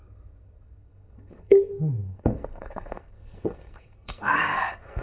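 A man's drinking and eating mouth noises: a gulp with a short falling voice sound just under two seconds in, then small mouth clicks, and a sharp click followed by a breathy rush about a second before the end.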